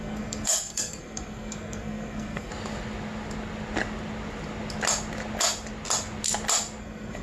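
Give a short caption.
Irregular sharp metallic clicks and taps of a steel tool working against the cam chain and camshaft sprocket in an open Honda CRF250R cylinder head.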